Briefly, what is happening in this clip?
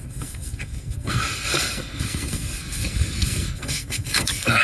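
Scraping and clicking of a metal pick tool being worked round rubber coolant hoses and their plastic connectors, with scattered knocks, to free hoses stuck fast to the auxiliary water pump's fittings.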